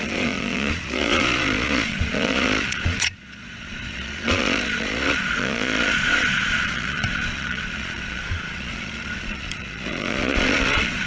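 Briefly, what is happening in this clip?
Off-road enduro motorcycle engine being ridden hard, revving up and down over and over, with clatter and knocks from the bike on rough dirt.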